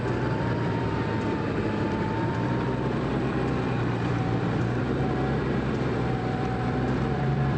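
Toyota Land Cruiser's engine running steadily at low revs as the truck crawls through deep mud, with a thin whine above the engine note.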